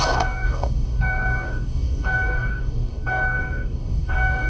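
A 2007 Ford Taurus's dashboard warning chime sounding five times, each a steady half-second tone, about once a second, over a low steady rumble.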